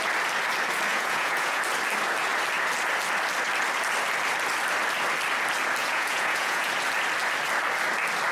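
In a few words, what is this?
applause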